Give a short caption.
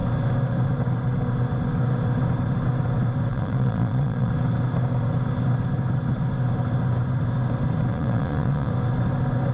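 Yamaha FX SVHO WaveRunner's supercharged engine running steadily at high speed, about 66 mph, a constant drone that does not change in pitch or level.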